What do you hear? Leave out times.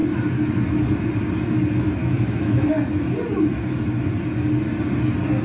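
Steady, loud rumbling rush of fast-flowing floodwater, with people's voices faintly underneath.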